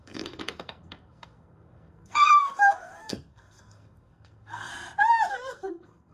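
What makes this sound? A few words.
queef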